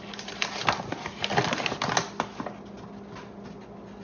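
Irregular light clicks and knocks of things being handled while flour is fetched, stopping about two and a half seconds in; a steady low hum runs underneath.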